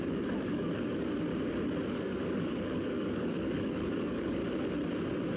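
Kobelco SK200 hydraulic excavator's diesel engine running steadily, a loud constant hum with no change in pitch or level.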